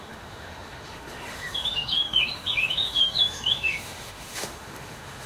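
A songbird sings a quick, jumbled run of high notes lasting about two seconds, starting about one and a half seconds in. A couple of soft rustles follow near the end.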